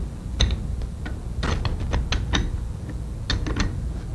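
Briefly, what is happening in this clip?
Irregular light metallic clicks and ticks from a small hand wrench working on the bearing-cap bolts of a Corken sliding-vane pump, over a steady low hum.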